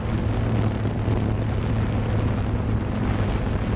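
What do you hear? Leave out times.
Quadcopter drone's motors and propellers humming steadily, picked up by the drone's own camera microphone.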